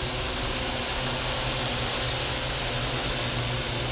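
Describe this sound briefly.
Parrot AR.Drone 2.0 quadrotors flying: their electric motors and propellers give a steady high-pitched whir, which swells slightly in loudness now and then.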